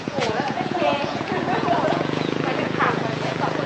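Indistinct voices of people talking, with a rapid, steady low pulsing underneath.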